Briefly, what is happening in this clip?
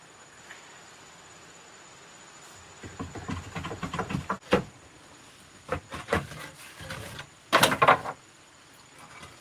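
A series of irregular knocks and scrapes, some in quick clusters.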